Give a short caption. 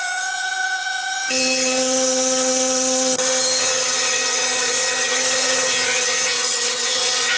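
Combination jointer-planer running with a steady whine while boards are fed across its cutterhead, the cutters shaving the wood.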